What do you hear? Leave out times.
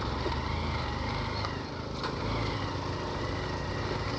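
A two-wheeler's engine running on the move, its pitch rising and falling as the throttle changes.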